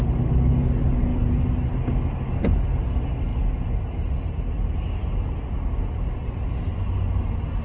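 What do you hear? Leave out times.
A car driving along a road: steady low engine and tyre rumble.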